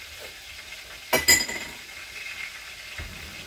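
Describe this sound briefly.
Cabbage-and-mince cutlets sizzling faintly in a frying pan, a steady high hiss.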